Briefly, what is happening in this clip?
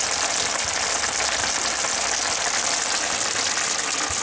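A wooden spatula stirring a chilli chicken stew in a cast-iron pan, with a few soft taps and scrapes.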